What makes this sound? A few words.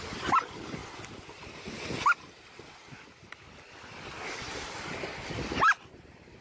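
dog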